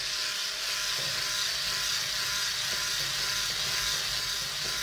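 Electric hand mixer running steadily at a constant speed, its beaters whisking egg yolks and sugar in a plastic bowl.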